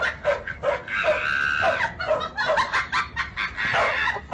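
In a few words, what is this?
dog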